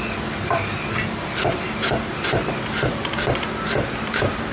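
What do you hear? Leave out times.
Cleaver chopping food on a wooden cutting board.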